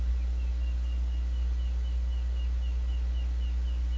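Steady low electrical mains hum, with a faint run of short high-pitched chirps, about four a second, starting about half a second in.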